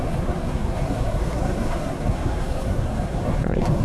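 Steady low rumble and hum of room noise, with one short low sound a little before the end.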